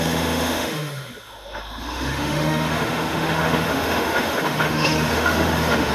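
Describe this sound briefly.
Caterpillar D6R XL bulldozer's diesel engine working.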